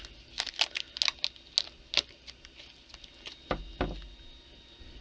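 Hands kneading two-part epoxy putty: a run of small crinkly, sticky clicks, then two dull thumps about three and a half seconds in.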